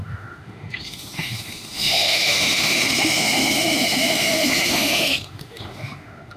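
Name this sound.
water pouring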